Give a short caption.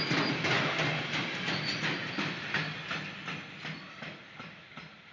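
Freight train wagons rolling past close by, their wheels clattering over the rail joints.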